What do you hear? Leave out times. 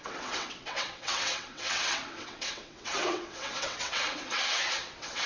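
Steel broad knife scraping cornice adhesive onto a bare concrete ceiling slab.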